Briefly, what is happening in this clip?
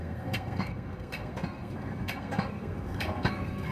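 Metra commuter train running at speed, heard from inside its cab car: a steady rumble of wheels on rail with frequent sharp clicks as the wheels cross rail joints and switches.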